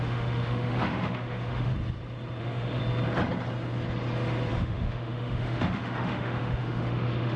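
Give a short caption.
Heavy demolition machinery's engine running steadily.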